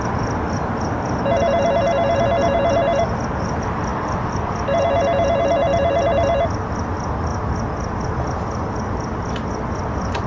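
Telephone ringback tone heard on a call as it rings out: two warbling rings, each just under two seconds long with a pause of about a second and a half between them, over a steady line hiss, with a few faint clicks later on.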